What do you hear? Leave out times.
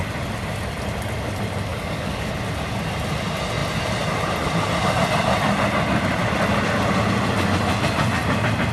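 Intermodal freight train's container and trailer cars rolling past.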